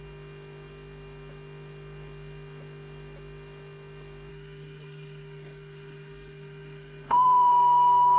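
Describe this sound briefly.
Steady low electrical hum.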